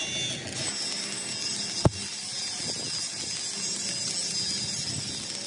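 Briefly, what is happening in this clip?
Metalworking noise: irregular knocks and clanks of tools on metal parts over a steady background noise.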